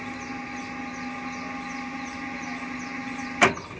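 Spartan bar bending machine's electric motor and gearbox running forward, turning the bending disc with a steady hum, now running properly. About three and a half seconds in, a sharp click, and the hum stops.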